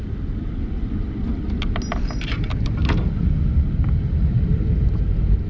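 Wind buffeting the action camera's microphone: a low, uneven rumble that grows louder in the second half. A few light clicks of handling come around the middle.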